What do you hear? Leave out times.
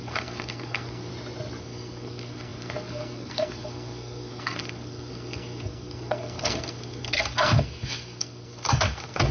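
Large kitchen knife cutting through a half head of green cabbage on a wooden cutting board.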